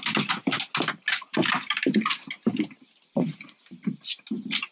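Footsteps on a wooden plank boardwalk: an irregular run of shoe knocks and clicks on the boards, with a short pause about three seconds in.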